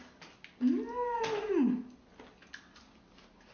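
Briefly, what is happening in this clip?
Seafood shells cracking and being handled by hand: scattered small clicks and crackles.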